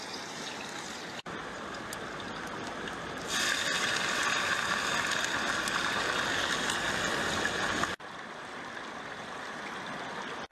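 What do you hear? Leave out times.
Rushing mountain stream water, a steady rush that jumps in level at each edit cut.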